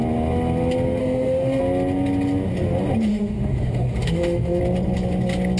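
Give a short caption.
Historic rally car's engine heard from inside the cabin, pulling hard under full acceleration.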